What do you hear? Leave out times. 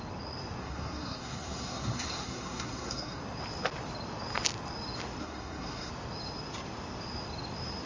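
Crickets chirping steadily in a repeating high pulse.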